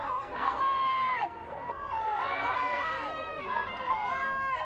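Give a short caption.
Several high-pitched voices shouting and calling out across a lacrosse field, overlapping one another, with some calls held for a moment.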